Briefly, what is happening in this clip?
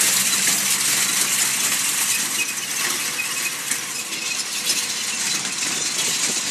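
New Holland TD85D tractor's diesel engine running steadily under load as it pulls a seed drill through the field, with a steady hiss over it.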